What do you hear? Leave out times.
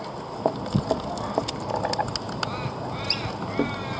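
Rainbow lorikeets feeding on seeds and peanuts: scattered sharp clicks of beaks picking and cracking seed.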